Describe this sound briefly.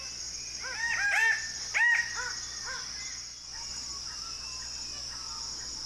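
Male red birds of paradise giving display calls in the canopy.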